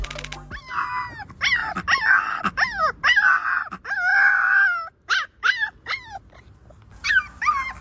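Husky puppy howling: a run of short, high cries that fall in pitch, then a pause, then a longer drawn-out howl near the end.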